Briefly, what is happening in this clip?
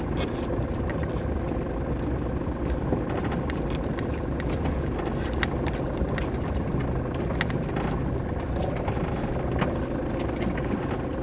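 Mitsubishi Pajero Mk2 running steadily on a rough dirt track, heard from inside the cab.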